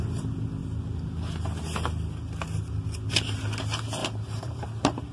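Glossy paper catalog pages being turned by hand: soft rustling with a few sharp paper snaps, over a low steady background hum.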